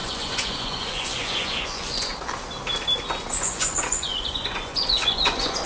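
Small birds chirping and calling over a faint outdoor hiss: scattered short high chirps, then a quicker run of chirps in the second half.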